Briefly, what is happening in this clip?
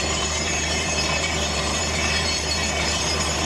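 Truck-mounted borehole drilling rig running flat out, with water and rock cuttings spraying out of the hole around the drill pipe. A constant loud din: a steady low hum under a high-pitched whine and the hiss of the spray, with no change throughout.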